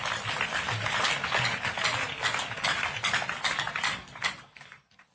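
Crowd applauding, a dense patter of many hands clapping at once that builds and then dies away about four and a half seconds in.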